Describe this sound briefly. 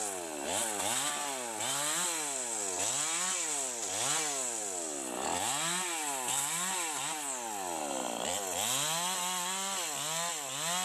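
Small two-stroke chainsaw cutting up a felled tree's branches.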